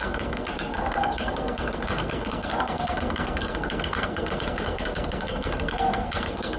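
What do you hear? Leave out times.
Fast typing on stock Keychron mechanical keyboards, a dense run of keystroke clacks.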